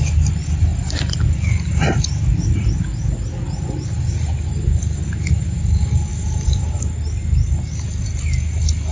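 Outdoor ambience: a steady high-pitched insect drone over a low rumble, with faint scattered chirps and two sharp clicks about one and a half seconds in.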